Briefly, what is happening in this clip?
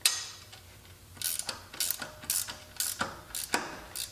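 Hand ratchet tightening an alternator mounting bolt.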